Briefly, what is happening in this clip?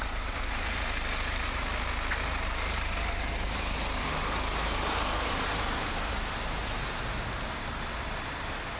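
Steady city street traffic noise with a deep low rumble.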